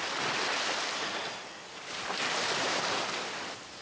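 Sea water washing in two swells, the second and louder one about two seconds in.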